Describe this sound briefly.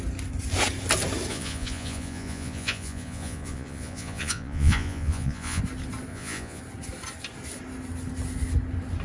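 Hands working an LML Duramax fuel filter loose from under the wheel well: scattered light clicks, knocks and rustling as it is unplugged and spun off by hand.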